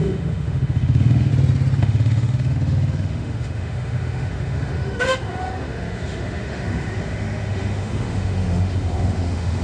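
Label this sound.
vehicle engine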